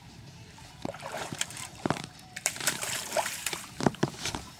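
Hooked stingray thrashing at the surface beside the boat: irregular water splashes, starting about a second in.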